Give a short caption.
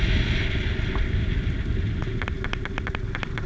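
Wind rushing over the microphone of a moving SYM GTS 250 scooter, with its single-cylinder engine and tyre noise underneath.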